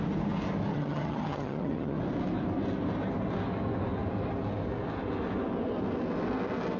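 Jet aircraft flying an aerobatic display pass, its engine heard as a steady, unbroken rushing noise.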